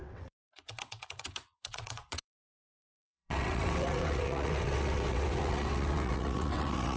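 Choppy edited audio: a brief wavering pitched call, then short fragments of rapid clicking broken by dead silence. From about three and a half seconds in there is steady, loud outdoor noise with a deep rumble, like traffic or wind on a phone microphone.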